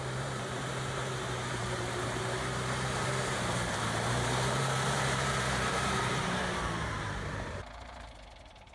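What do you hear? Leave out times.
A vehicle engine running at a distance.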